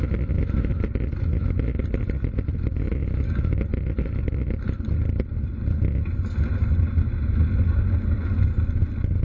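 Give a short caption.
Mountain bike rolling over gravel and rough, cracked pavement, with wind buffeting the action-camera microphone: a loud, steady low rumble with many small clicks and rattles throughout.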